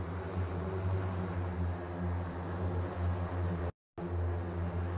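The Hexa one-seat electric multirotor's 18 propellers running steadily in flight: a loud, deep hum with several steady tones above it. It cuts out for a moment about four seconds in.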